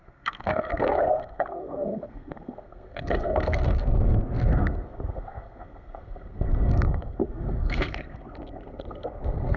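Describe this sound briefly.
Swimming-pool water sloshing and gurgling, picked up by an action camera under water, in uneven surges of splashing.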